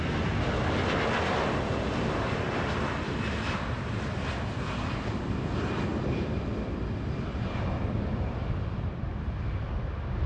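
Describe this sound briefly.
Jet airliner's engines, loud.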